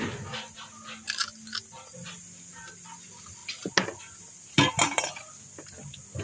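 Raccoon chewing and crunching quail eggs, with irregular crackling bites; the loudest crunches come about four and five seconds in.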